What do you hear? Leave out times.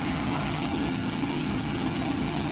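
Heavy diesel engine of a truck-mounted concrete pump running steadily while it pumps concrete.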